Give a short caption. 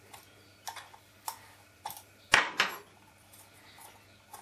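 Light metallic clicks and clinks of a 7/16 ring spanner working the float bowl bolt of a Briggs and Stratton carburettor loose.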